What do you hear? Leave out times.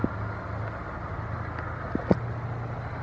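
Low, steady drone of an approaching cargo coaster's diesel engine, slowly growing louder.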